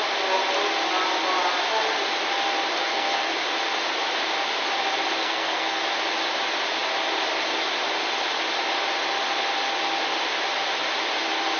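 Tosa Kuroshio Railway 2000-series diesel railcar pulling slowly into the platform and stopping, a steady noisy hiss from its engines and running gear with faint steady tones. There is a brief louder hiss near the end.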